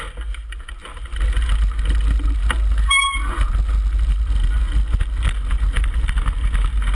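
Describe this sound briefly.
Wind rumbling on an action camera's microphone, mixed with the rattle of mountain-bike tyres on a dirt and gravel singletrack during a fast descent.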